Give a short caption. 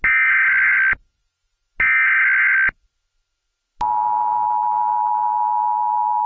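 Emergency Alert System header: three short screeching SAME data bursts.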